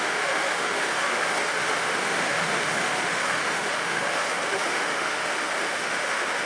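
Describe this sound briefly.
Heavy rain pouring onto a waterlogged street: a steady, even hiss of drops splashing into standing water.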